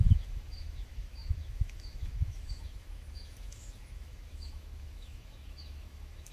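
A bird calling with short high chirps, repeated about once a second, over a faint low hum. A louder low rumbling noise stops under half a second in.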